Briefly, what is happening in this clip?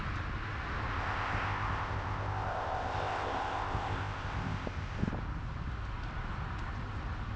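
Street traffic.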